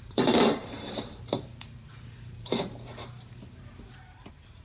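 An empty metal wok being handled and clattering: one loud clank about half a second in, then two lighter knocks.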